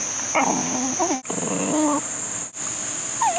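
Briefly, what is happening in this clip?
Italian greyhounds whining, howling and giving a few sharp, loud barks, in a string of short edited bits.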